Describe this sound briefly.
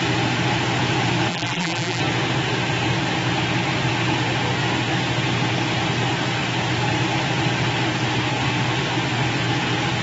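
Steady low hum and hiss of room tone, with no distinct events.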